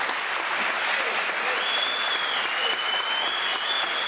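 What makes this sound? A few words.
applause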